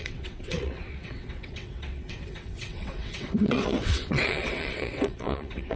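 A person chewing a mouthful of soft white bread with the mouth closed: small wet clicks and smacks, with a brief louder sound a little under three and a half seconds in.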